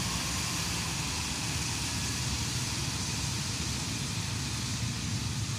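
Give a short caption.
Jet engines of an Airbus A330 freighter at taxi power as it rolls past, a steady rush of engine noise over a low hum.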